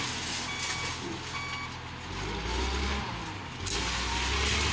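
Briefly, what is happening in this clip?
Caterpillar 938G wheel loader's diesel engine running as the machine works.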